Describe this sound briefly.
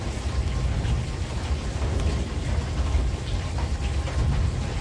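Steady rain falling through a thunderstorm.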